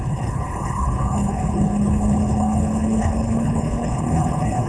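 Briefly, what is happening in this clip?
BMW Z3 2.8's straight-six engine pulling under load, heard from inside the cabin.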